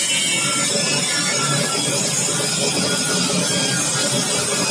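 Table saw running steadily while its blade cuts through a small block of wood fed with a push stick.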